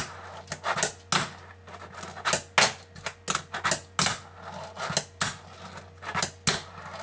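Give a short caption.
Fingerboard tricks on a hard tabletop: many sharp clacks, irregular and often in quick pairs and clusters, as the board's tail pops and the board lands.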